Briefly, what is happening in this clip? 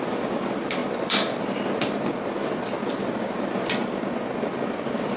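Snow crab being eaten by hand: a scatter of short, sharp clicks and snaps as the shell is cracked and the meat pulled out and bitten.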